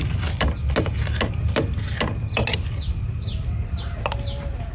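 A metal spoon clicking sharply against a plate about twice a second while an omelette is cut and scooped, with a double click the loudest. Later, a few short falling chirps from a bird.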